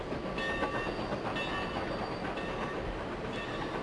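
Steam-hauled excursion train behind the Frisco 1522 rolling by with a steady rumble and rattle. A high ringing tone comes and goes about once a second.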